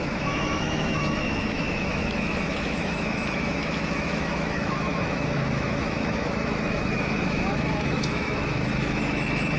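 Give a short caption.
A Mitsubishi Colt L300 pickup's engine running hard and steady as it labours through deep mud, wheels turning in the muck while people push, with voices mixed in.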